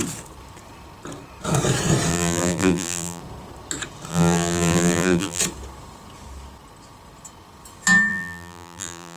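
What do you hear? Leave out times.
Steel scriber point scratching lines into a steel plate along a ruler.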